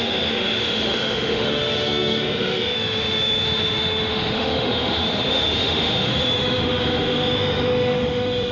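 Twin Rolls-Royce Dart turboprop engines of a Fairchild F-27 running as the airliner taxis, a steady high-pitched whine over a lower steady drone.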